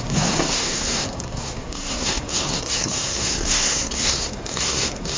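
Fishing reel being cranked to bring in a hooked fish: a rasping mechanical whir that comes in stretches with brief breaks.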